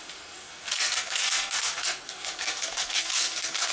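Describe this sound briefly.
Rapid clicking and clacking of a 3x3x3 Rubik's cube's layers turned in fast bursts with brief pauses during a speedsolve.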